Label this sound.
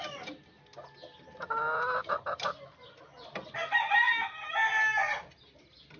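rooster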